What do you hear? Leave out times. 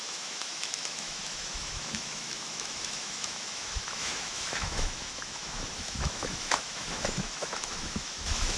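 Hiker's footsteps through fallen leaf litter on a forest trail, with a wooden walking stick tapping and thudding the ground in an irregular rhythm.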